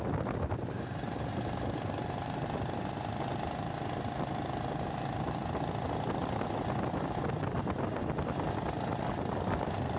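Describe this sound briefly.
Small motorcycle engine running steadily while riding along a road.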